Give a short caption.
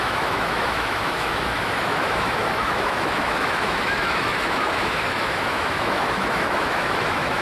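Small sea waves lapping and washing up onto a sandy shore, a steady wash of surf that swells with each break.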